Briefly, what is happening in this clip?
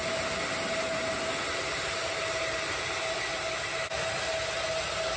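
The four cooling fans of an Everlast PowerTIG 255EXT welder run at full speed with a steady rush of air and a steady hum.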